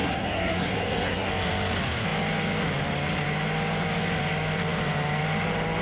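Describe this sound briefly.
Echo gas trimmer's two-stroke engine running at high speed while cutting brush.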